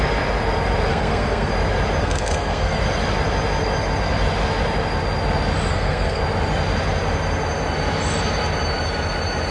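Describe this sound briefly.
Diesel locomotive engine running steadily with a low rumble as the locomotive creeps forward, a thin high whine held above it throughout.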